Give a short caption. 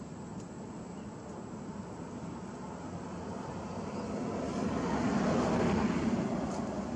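A passing engine.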